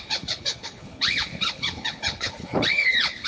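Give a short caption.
Sweep glove puppet's squeaky voice: a run of short, high squeaks that rise and fall in pitch.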